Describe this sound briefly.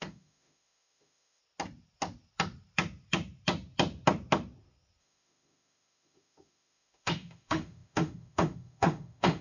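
Hammer blows on wood, as when nailing boards: a few light taps.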